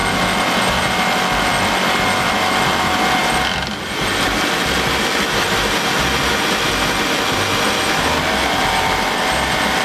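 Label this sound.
jigsaw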